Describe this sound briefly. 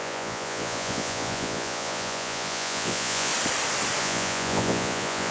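Storm wind gusting through trees and bushes.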